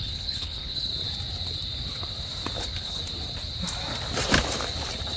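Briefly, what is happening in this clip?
Steady high-pitched chorus of night insects, with soft rustling and scraping of leaf litter and soil as mushrooms are dug out by hand with a knife.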